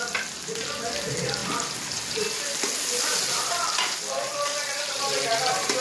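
Sliced onions sizzling in hot oil in a pressure cooker, stirred with a wooden spoon.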